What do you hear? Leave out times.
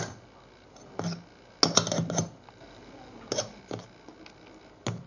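Hand-handling noise of a glass ceiling-light bowl being fastened onto its threaded metal stem.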